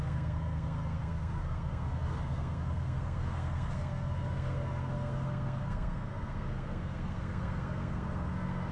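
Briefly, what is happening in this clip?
Volvo FM4 truck's diesel engine running while driving, heard from inside the cab, a deep steady drone over road noise, its note shifting a few times as speed or gear changes.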